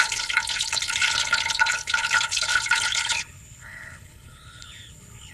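Rice pakoras sizzling in hot deep-frying oil in a large aluminium pot. The sizzling cuts off abruptly about three seconds in, leaving quieter outdoor bird calls: one short harsh call, then a few whistled notes.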